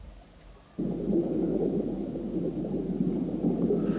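A brief thump, then a steady low rumble that starts suddenly about a second in and carries on without a break.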